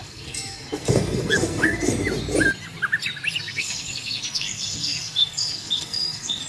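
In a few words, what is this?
birds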